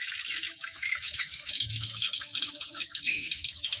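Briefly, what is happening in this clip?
Outdoor bird chorus: birds chirping and calling over a dense, pulsing high-pitched din.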